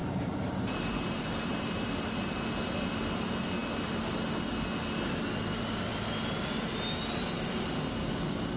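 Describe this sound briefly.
Cirrus Vision Jet's single Williams FJ33 turbofan heard from inside the cabin.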